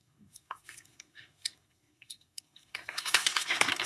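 A page of a large picture book being turned: a few faint clicks and taps as the book is handled, then a longer crackling paper rustle starting about three seconds in as the big page is turned.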